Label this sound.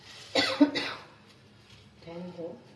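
ladle in pot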